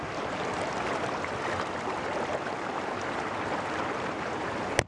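Stream water rushing and splashing over a stone ledge, a steady, even rush. It cuts off abruptly with a click near the end.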